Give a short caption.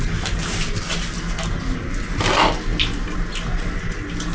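Tableware clattering as rice is served: a metal ladle, spoons, plates and glasses clinking and knocking, with a few sharper knocks.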